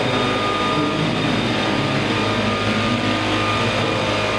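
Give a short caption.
Large scale RC model Boeing-Vertol CH-47 Chinook's two tandem rotors and drive running steadily in flight, a continuous rotor hum with a steady high-pitched whine on top.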